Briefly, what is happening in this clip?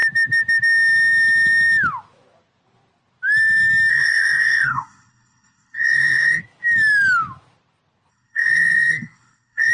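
Recorded snakehead fish-calling sound.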